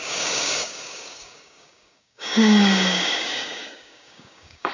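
A woman takes a slow, deep breath in, then lets it out in a long audible sigh that starts with her voice sounding briefly and falling in pitch.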